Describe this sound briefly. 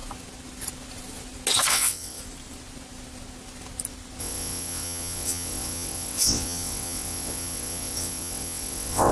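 Small pliers and a wire being handled: scattered clicks and short rustles.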